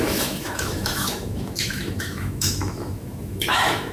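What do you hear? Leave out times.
Close, wet mouth sounds of a person eating pickled chicken feet: irregular chewing smacks, sucking and lip-smacks.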